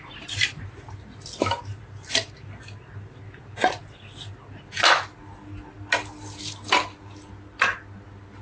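Dry bark and sticks being handled, broken and dropped onto a pile: a series of about eight sharp cracks and clatters, the loudest about four and a half seconds in.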